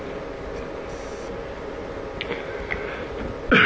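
Steady background hiss with a few faint clicks and a brief faint high tone, then near the end a man clears his throat once, loudly and briefly.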